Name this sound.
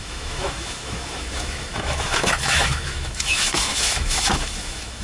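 handling noise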